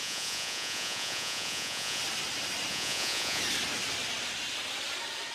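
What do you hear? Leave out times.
Lockheed Martin F-35B Lightning II jet engine.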